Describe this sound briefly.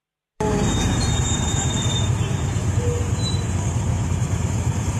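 Road vehicle driving noise as picked up by a dashcam: a steady engine and road rumble.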